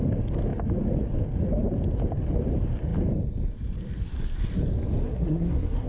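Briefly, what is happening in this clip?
Heavy wind buffeting the microphone as a mountain bike rolls down a dirt road, a steady low rumble with a few faint clicks.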